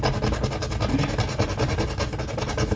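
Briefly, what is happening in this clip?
A silver scratch-off sticker on a paper challenge card being scratched off with a small hand-held tool.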